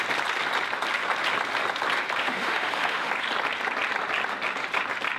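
Audience applauding steadily, then fading out near the end.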